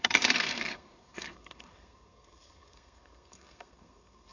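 Spent .38 Special brass cases jingling together as they are pushed out of a Smith & Wesson Model 10 revolver's cylinder, a dense metallic clatter lasting under a second, followed by a shorter rattle and a few light clicks.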